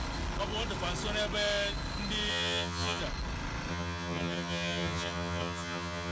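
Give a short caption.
Steady low rumble of heavy truck engines running close by, under a man talking into a reporter's microphone.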